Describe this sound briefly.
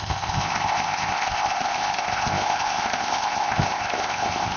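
Janome Secio 8200 sewing machine running fast, stitching free-hand embroidery while the hoop is guided by hand.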